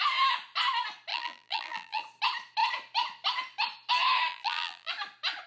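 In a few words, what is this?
dog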